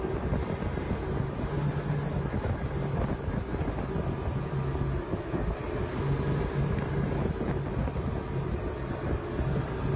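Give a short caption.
Motorcycle engine running hard at steady revs as the bike skims across open water, with wind noise over the microphone.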